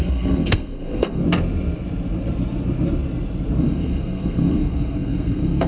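Turbocharged VW Beetle drag car's engine running at idle with an uneven low rumble. A few sharp clicks and knocks come about half a second in and again near the end as the driver's safety gear is fastened.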